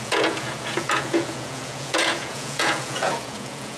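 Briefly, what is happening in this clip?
Clear plastic and stainless-steel food containers being handled and set down in a prep counter: a rustle of plastic wrap early on.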